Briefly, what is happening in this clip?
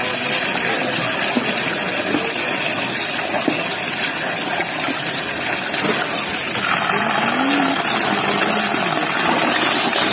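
Water running and splashing over an elephant being bathed, with a few light knocks.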